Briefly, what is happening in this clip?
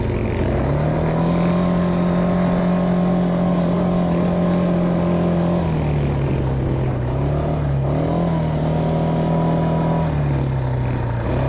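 Quad bike (ATV) engine running under way, its pitch rising and falling as the throttle is opened and eased.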